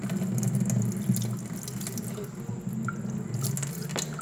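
Water running from a tap, a steady rush, with a few sharp clicks and knocks near the end.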